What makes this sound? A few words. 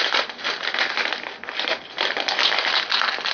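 sweet packet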